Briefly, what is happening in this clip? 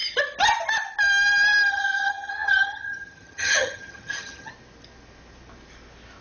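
Women laughing and giggling in short bursts.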